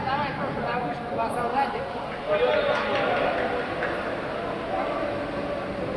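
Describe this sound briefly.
Several divers splashing into the pool one after another, each a sudden loud entry that dies away slowly in a large tiled indoor pool hall.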